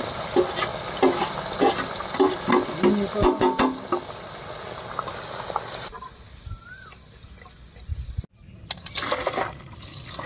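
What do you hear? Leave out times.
Shredded potato deep-frying in hot oil in an aluminium pan.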